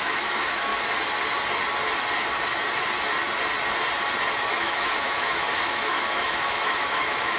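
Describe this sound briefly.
Electric tilt-head stand mixer with a flat beater switched on and running steadily, its motor giving an even whine as it beats runny red velvet cake batter in a stainless steel bowl.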